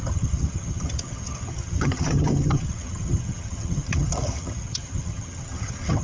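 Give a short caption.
Irregular low thumps and knocks of gear being handled against a plastic fishing kayak.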